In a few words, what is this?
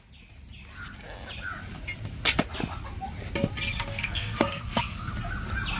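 rooster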